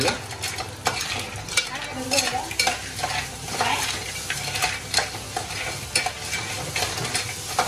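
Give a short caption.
Food frying and sizzling in a pan while a spoon stirs it, giving repeated scrapes and clatters against the pan.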